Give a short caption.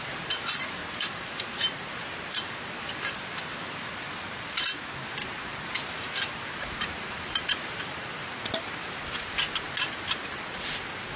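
Small cookware and utensils being handled: a scattering of sharp clicks and light clatters at irregular intervals.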